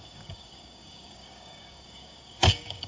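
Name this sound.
air rifle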